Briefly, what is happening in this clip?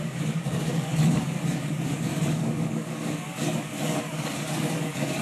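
Chevy II Nova's engine running at a steady low idle as the car creeps past at walking pace; it sounds healthy.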